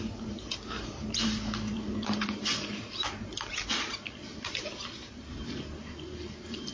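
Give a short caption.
Metal spoon scraping and clicking against a small bowl as the last of the macaroni salad is gathered up: a series of faint, irregular clicks and scrapes.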